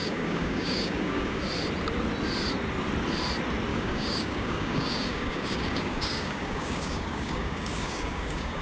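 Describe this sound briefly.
Steady rush of flowing river water mixed with wind on the microphone.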